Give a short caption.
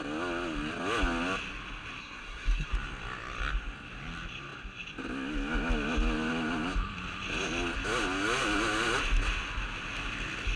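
KTM 250 SX two-stroke motocross bike ridden hard, heard from the rider's helmet camera. The engine revs rise and fall over and over as the throttle is worked.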